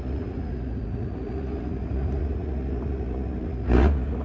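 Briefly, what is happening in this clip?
Land Rover Defender Td5's five-cylinder turbodiesel engine running as the truck drives along a dirt track, a steady low rumble with a thin whine that rises and falls.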